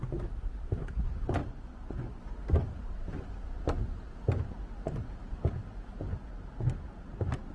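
Footsteps on the wooden planks of a boardwalk, a steady walking pace of sharp hollow knocks, a little under two steps a second.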